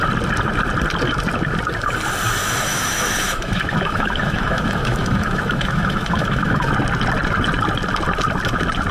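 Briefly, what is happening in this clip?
Underwater sound through a dive camera's housing: a steady watery rush.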